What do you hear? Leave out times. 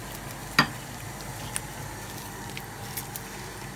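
Light taps and clicks of a metal spoon working thick melted chocolate out of a bowl and onto a donut.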